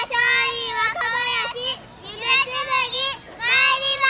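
High women's and children's voices of yosakoi dancers calling out a chanted call in three long, drawn-out phrases.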